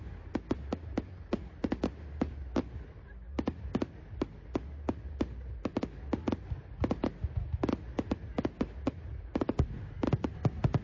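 Fireworks display: aerial shells bursting in a rapid, irregular string of bangs and cracks, several a second. The bangs come thicker near the end.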